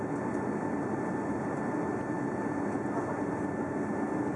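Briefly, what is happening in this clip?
Steady jet engine and airflow noise inside the cabin of a Boeing 757-200 descending on approach with its flaps extended, an even rush with a faint high whine and a low hum running through it.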